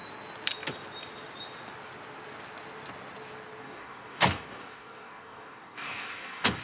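Two car doors slamming shut, a little over two seconds apart, after a few light clicks.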